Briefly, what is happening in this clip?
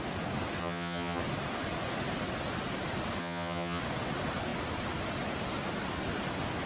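Waterfall's falling water: a steady, dense rushing noise with no other sound standing out.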